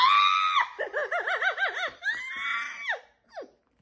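A woman's high-pitched squeal of delight, then a quick run of short quavering 'ooh' notes and a long rising-and-falling cry.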